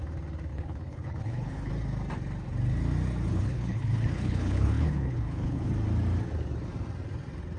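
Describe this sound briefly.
Motorcycle engine heard from the rider's helmet.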